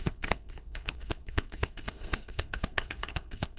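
A deck of tarot cards being shuffled by hand: a quick, uneven run of light card clicks and slaps.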